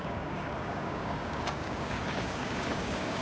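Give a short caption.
Vehicle engines running.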